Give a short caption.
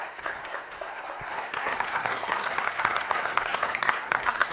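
A congregation applauding.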